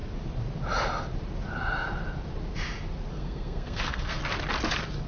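A man's laboured breathing in pain: several gasping breaths and a short moan, from a badly beaten man.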